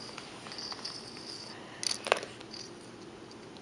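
A few sharp plastic clicks about two seconds in as a Lego minifigure is handled against a tile floor. A faint high whine comes and goes in the first two seconds.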